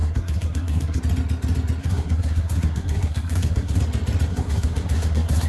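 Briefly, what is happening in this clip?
Rebuilt Harley-Davidson Shovelhead V-twin running through custom exhaust pipes, a steady run of firing pulses.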